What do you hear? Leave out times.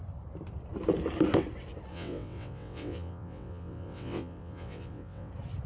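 Hollow plastic knocks and clatter from a ride-on toy dump truck as its plastic dump bed is tipped up.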